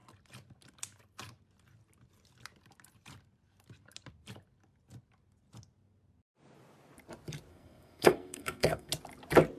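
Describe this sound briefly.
Hands pressing and poking clear slime, giving sticky clicks and small pops.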